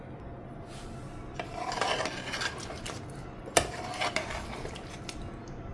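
Metal utensil scraping and stirring through chicken curry in an aluminium pressure-cooker pot, with a sharp clink against the pot about three and a half seconds in.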